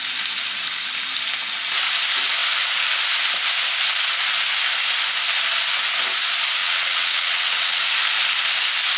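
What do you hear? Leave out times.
Thinly sliced cornstarch-coated beef sizzling in hot oil in a nonstick frying pan while being stirred with a spatula.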